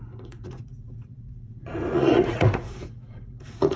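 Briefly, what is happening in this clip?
Paper trimmer cutting through faux-leather-finished book-page paper.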